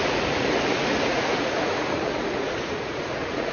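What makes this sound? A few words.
sea waves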